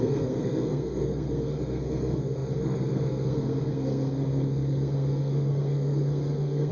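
Boeing 717-200 cabin noise while taxiing, heard inside the cabin: the two rear-mounted Rolls-Royce BR715 turbofans run at low ground power as a steady hum. Its low tone edges slightly higher about two and a half seconds in.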